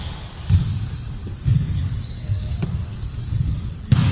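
Volleyball play on a hardwood gym court: sneaker squeaks on the floor and the thuds of the ball being hit, with the loudest hit near the end.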